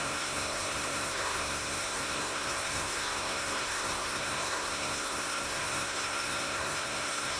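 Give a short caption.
Bathtub tap running a thin stream of water into the tub near the drain, a steady, even splashing hiss.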